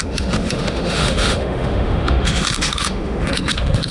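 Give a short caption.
Handling noise from a baitcasting rod and reel being worked.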